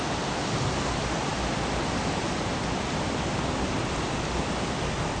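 Steady rush of fast-flowing river rapids: an even noise with a low rumble beneath it.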